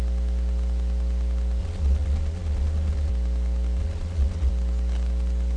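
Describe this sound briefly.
Steady low electrical hum with faint higher tones above it, unchanging throughout.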